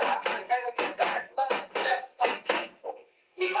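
A man counting a three-beat pulse aloud in short, even syllables, about three a second, keeping time for a foot ostinato in a llanero rhythm; it breaks off shortly before the end.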